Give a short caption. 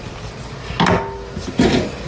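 Scattered clicks, taps and light scraping of an adjustable wrench and fingers working the cartridge retaining nut loose on a Delta single-handle faucet.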